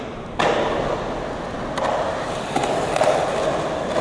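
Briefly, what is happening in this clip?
Skateboard wheels rolling over a concrete skatepark bowl, the rolling rising and falling as the riders carve the transitions.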